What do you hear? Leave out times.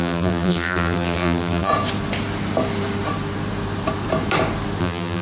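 Timber window-frame parts being handled and fitted together on a workbench: a scattering of light wooden knocks and clunks.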